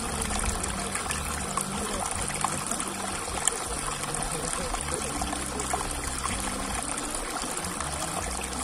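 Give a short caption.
Shallow water trickling down a narrow rock channel and spilling into a pool: a steady, faint babble with fine small splashes.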